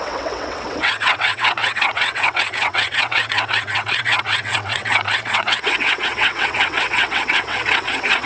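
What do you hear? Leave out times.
Running stream water with a few sharp clicks of stones knocking.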